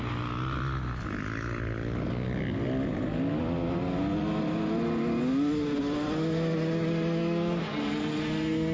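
Yamaha 250 dirt bike engine pulling hard under throttle, its pitch climbing for a few seconds and then holding high, with short dips in pitch near the end.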